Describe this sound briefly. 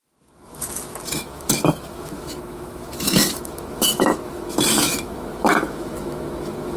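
Clay bricks and a steel plate being set down on paving stones.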